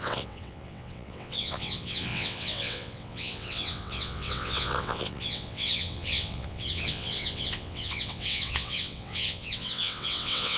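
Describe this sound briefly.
Birds chattering.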